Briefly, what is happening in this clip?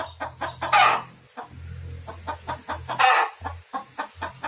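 A hen clucking.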